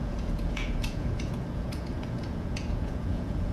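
Scattered light clicks and taps of plastic and metal parts as a seatbelt retractor's spring pack is lined up and fitted back onto the retractor frame, over a steady low background hum.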